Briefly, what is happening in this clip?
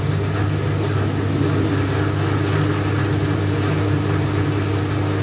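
Miele Softtronic W5820 front-loading washing machine running a wash cycle: a steady low hum with water noise in the drum.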